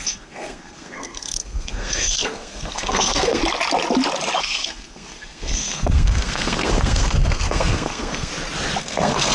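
A hooked tiger trout splashing and thrashing at the lake surface close to the shore rocks as it is fought and landed, in irregular bursts about three, six and nine seconds in.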